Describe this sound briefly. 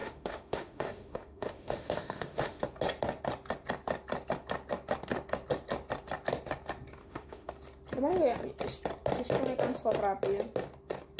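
Fork beating eggs in a plastic container: rapid, even ticks of the fork against the container's sides.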